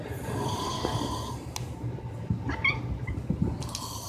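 A domestic cat purring steadily close to the microphone, a low continuous purr.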